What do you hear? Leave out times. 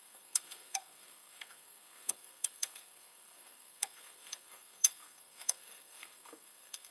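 Irregular sharp metallic clicks and clinks of a spanner and loose metal parts as the timing-belt tensioner is undone.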